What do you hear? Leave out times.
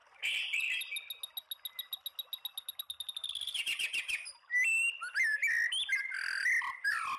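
White-rumped shama singing a long run of loud, varied phrases: whistles, sharp calls and rapid crackling 'kretekan' notes.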